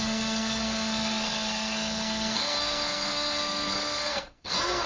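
Cordless drill drilling a small pilot hole through drywall into a wall stud, its motor whining steadily; the pitch shifts about two and a half seconds in. It stops near the end, then gives one short burst that winds down.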